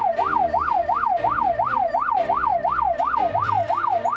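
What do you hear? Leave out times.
Ambulance siren yelping continuously.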